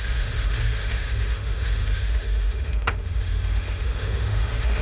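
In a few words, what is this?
car engine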